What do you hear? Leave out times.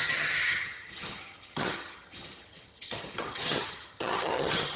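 Standing-desk parts being handled in and around their cardboard carton: metal frame pieces knock and clink irregularly, and cardboard and foam packing scrape and shift.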